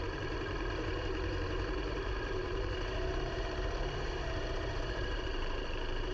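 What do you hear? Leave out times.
Vehicle engine running steadily on the move, its pitch shifting slightly now and then, with a constant low rumble.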